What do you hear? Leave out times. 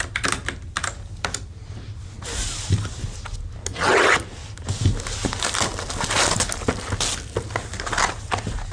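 Foil wrappers of 2022 Panini Chronicles Football hobby packs being torn open and crinkled by hand, a run of irregular rips and crumples.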